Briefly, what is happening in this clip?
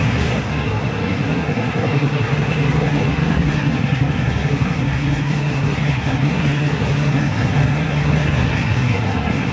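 Cabin sound of a MAN NL222 city bus under way: the engine and drivetrain run steadily beneath a faint whining tone that rises slowly and drops back a few times as the bus gathers speed.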